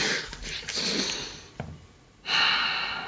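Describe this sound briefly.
A man groaning and breathing out heavily.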